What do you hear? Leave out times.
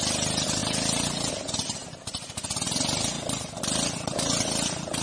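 Boat engine of a motorized dugout canoe running steadily at cruising speed, with water rushing past the hull and wind noise. The rushing and wind turn choppier in the later part.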